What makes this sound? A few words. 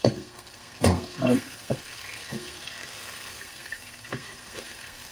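frying food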